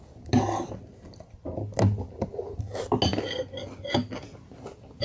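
Metal spoon clinking and scraping against a glass cereal bowl as cereal and milk are scooped, about six sharp clinks with a short ring, a second or so apart.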